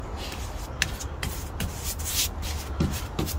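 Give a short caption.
Paintbrush strokes laying clear wood treatment onto pine boards: a fast run of soft bristle swishes on the wet wood, with a low steady rumble underneath.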